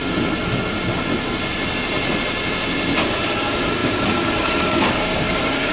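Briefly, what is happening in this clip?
Firewood processing machine running.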